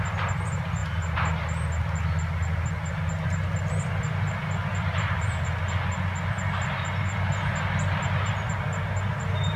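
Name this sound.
bulldozer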